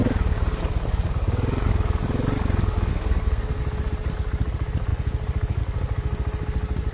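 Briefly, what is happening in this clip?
Trials motorcycle engine ridden slowly over rough ground.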